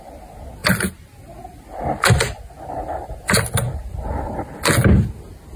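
Thick, glossy slime being pressed and kneaded by hand in a bowl: soft wet squishes with four sharp pops, about one every second and a third.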